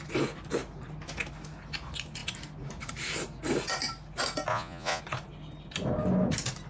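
Eating utensils clinking and scraping against bowls and dishes during a meal, a scatter of light knocks and clicks.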